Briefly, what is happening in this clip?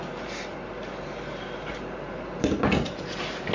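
A cardboard box being opened by hand.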